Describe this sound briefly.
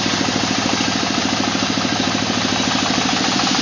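Sawmill saw ripping a long mahogany beam: the blade cutting steadily through the wood over the machine's running hum.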